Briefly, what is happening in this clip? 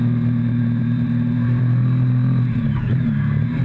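Motorcycle engine heard close up from the bike itself, its revs rising and falling again and again as it pulls out of bends and eases off into them.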